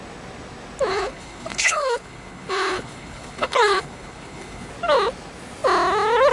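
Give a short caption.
Young female kitten in heat calling: a run of about eight short meows, several falling in pitch.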